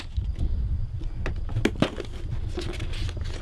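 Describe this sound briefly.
Paper and cardboard packaging rustling and crinkling as hands rummage through a box of papers and medical supplies, with scattered light clicks and knocks.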